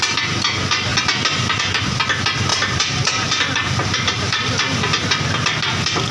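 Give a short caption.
Katakat: two metal spatulas rapidly chopping and scraping minced beef on a large flat tawa griddle, a fast continuous clatter of metal on metal, over the hiss and sizzle of the frying meat.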